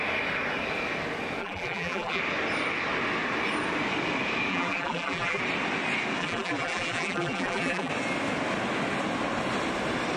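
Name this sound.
jet engine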